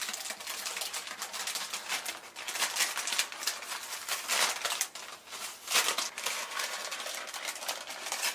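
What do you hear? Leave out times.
Crinkling and rustling of cling film and baking paper being handled around a sponge cake, broken by a few sharp knocks.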